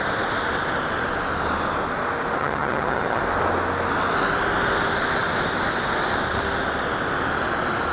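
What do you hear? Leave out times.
Airflow rushing past a camera mounted on a Windrider Swift radio-controlled model glider in flight: a steady rushing noise, with a high whistle that rises and falls in pitch a few times.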